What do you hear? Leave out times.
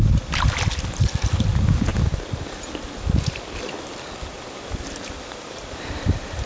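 Water sloshing and splashing in a shallow, muddy pool as someone wades and works with his hands in it.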